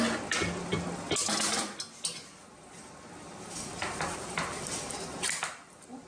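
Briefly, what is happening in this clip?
Kitchen clatter of metal utensils and tin cans.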